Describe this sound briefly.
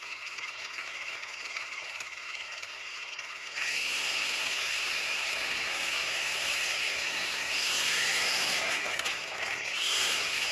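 RC stadium truck's motor and drivetrain running under throttle, with tyre and road noise from the onboard camera.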